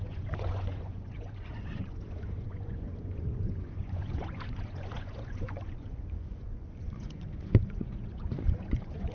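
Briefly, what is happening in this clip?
Choppy bay water sloshing and splashing around a camera held at the surface, with many short splashes and knocks and a steady low hum underneath.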